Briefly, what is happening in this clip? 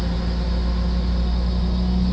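Class 172 Turbostar's underfloor MTU diesel engine running under power, heard inside the carriage over the rumble of the wheels on the track.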